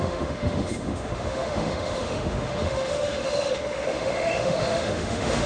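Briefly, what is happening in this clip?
Long freight train of tank cars and autorack cars passing at speed: a steady loud rumble and clatter of steel wheels on rail, with a high steady ringing tone over it.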